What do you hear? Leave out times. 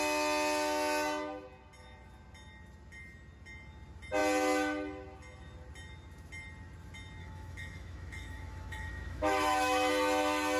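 Union Pacific diesel locomotive's multi-chime air horn sounding as it leads a freight train over a crossing.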